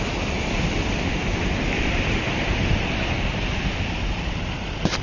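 Surf breaking on a beach, with wind buffeting the microphone: a steady rushing noise. There is a brief click near the end.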